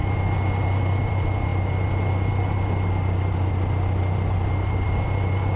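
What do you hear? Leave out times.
ATV engine running steadily under way.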